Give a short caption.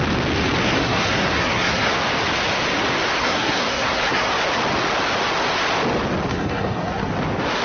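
Strong wind rushing over the microphone.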